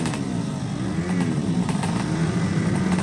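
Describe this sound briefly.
Two-stroke drag-racing motorcycle engine running loud, its revs swinging up and down again and again as the throttle is blipped.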